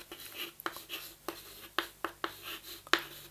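Chalk writing on a chalkboard: faint, irregular taps and scratches as a word is written.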